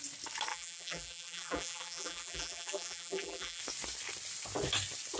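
Chopped onion, spring onion and green chilli sizzling in hot oil in a non-stick frying pan, lightly sautéed while a spatula stirs and scrapes them around the pan. A few sharp knocks come first, then the sizzle grows louder and steady about one and a half seconds in.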